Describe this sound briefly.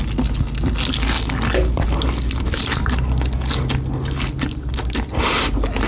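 Close-miked eating of instant noodles: dense chewing and slurping with small clinks of a fork and spoon on the plate, over a steady low hum.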